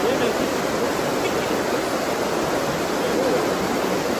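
Steady rush of falling water from a waterfall and river cascades.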